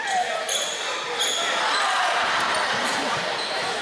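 Spectators chattering and calling out in a school gymnasium, a steady crowd din, with a few short high squeaks in the first second and a half.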